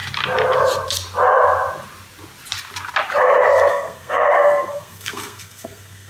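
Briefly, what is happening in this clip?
A dog barking, four calls in two pairs, the loudest sound here, over the flick and rustle of paper notebook pages being turned by hand.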